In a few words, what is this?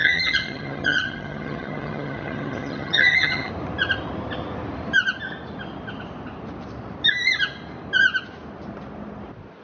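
surf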